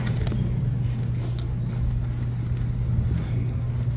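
Auditorium room noise while an audience waits: a steady low hum with scattered small clicks and rustles, a cluster of them just at the start.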